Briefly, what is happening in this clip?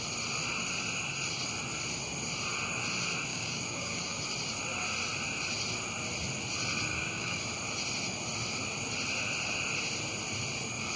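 Night-time chorus of insects and frogs.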